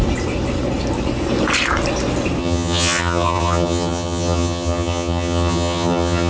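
Thick stir-fry sauce in a wok being stirred with a silicone spatula: a few short, wet squelches, spaced a second or more apart, over a steady low hum.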